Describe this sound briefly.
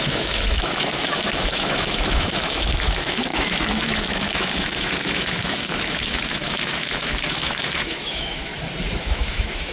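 Ribs and shank pieces frying in hot oil as they brown, a dense sizzle full of crackles and pops.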